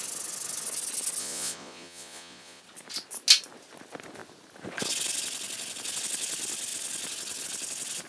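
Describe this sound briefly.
Hand block sanding of body filler with 80-grit paper on a small sanding block.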